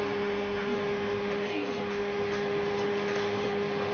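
A steady machine hum with two constant low tones over a noisy bed, like an appliance or ventilation fan running, with faint voices in the background. A single sharp click sounds near the end.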